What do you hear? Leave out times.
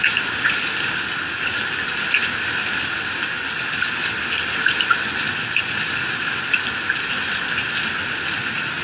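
Heavy rain falling steadily, a constant hiss with many sharp drops and splashes scattered through it.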